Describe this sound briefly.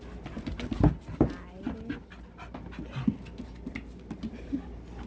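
Two dogs play-wrestling on a hard floor, panting hard, with frequent short sharp knocks and scuffles as they tussle.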